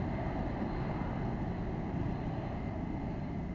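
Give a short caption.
Jet engines of a four-engine Boeing 747SP, one of them a Pratt & Whitney Geared Turbofan demonstrator, as the airliner climbs away after takeoff: a loud steady rumble with faint whining tones that slowly fades as it draws off.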